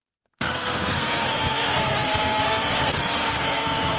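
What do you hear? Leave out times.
Ryobi cordless brushless electric chainsaw cutting through a thin branch: a steady motor whine with the chain rasping through the wood.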